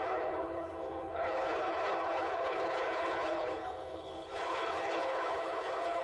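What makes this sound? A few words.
train horn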